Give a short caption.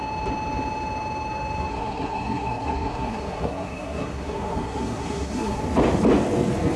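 Meitetsu 1700 series electric train passing.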